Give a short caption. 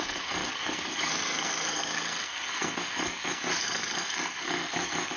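Handheld electric demolition hammer (breaker) chiselling into a reinforced-concrete pillar, a continuous rapid hammering that chips the concrete.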